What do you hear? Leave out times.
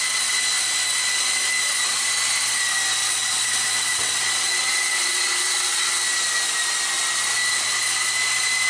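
E-flite CX3 Huey coaxial RC helicopter's electric motors and rotors running in flight.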